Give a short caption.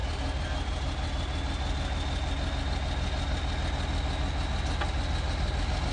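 Heavy diesel engine of construction machinery running steadily with a deep, even drone.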